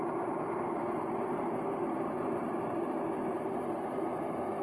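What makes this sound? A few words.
skyquake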